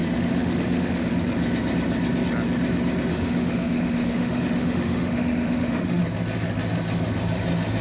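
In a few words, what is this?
car engine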